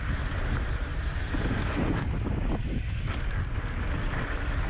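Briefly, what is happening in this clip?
Wind buffeting the microphone of a mountain biker's action camera during a fast downhill run, over steady rolling noise from knobby tyres on a dirt and gravel trail.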